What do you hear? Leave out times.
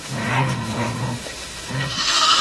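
Lambs bleating.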